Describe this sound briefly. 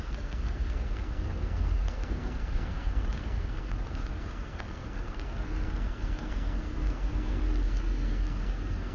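Steady rain falling on a city street.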